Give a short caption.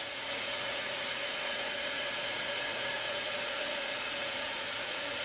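Bench grinder motor running steadily with a constant hum, while a small metal piece is pressed against the grinding wheel in repeated short passes, each giving a loud grinding hiss. This is the piece's ends being tapered and rounded into a knife-like edge.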